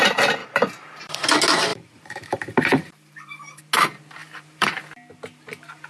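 Water poured into a speckled enamel roasting pan in several splashing bursts, then the roaster's metal lid lifted off with two sharp clanks. A steady low hum runs underneath.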